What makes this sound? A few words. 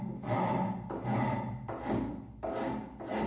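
rasp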